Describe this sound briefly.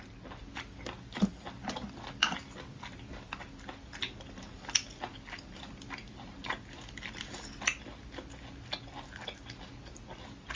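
Close-miked eating of spicy river snails: chewing, with frequent short, sharp clicks and smacks at irregular intervals.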